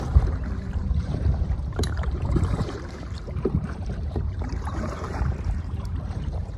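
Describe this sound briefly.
Kayak paddle strokes.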